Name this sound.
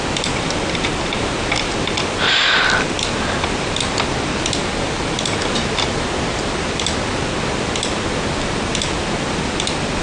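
computer mouse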